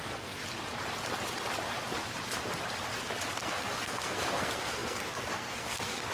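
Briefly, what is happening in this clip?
Wind buffeting the microphone and water washing against a kayak hull, with scattered small knocks and splashes.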